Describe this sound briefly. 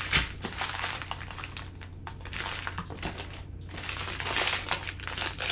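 Small plastic zip-lock bags of diamond-painting drills crinkling and rustling as they are handled and sorted.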